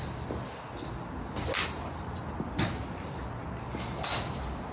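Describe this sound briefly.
Sharp metallic clicks of golf drivers striking balls, about seven in all.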